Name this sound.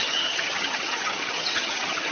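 stream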